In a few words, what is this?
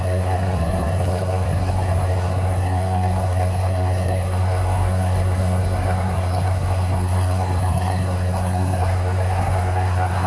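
model locomotive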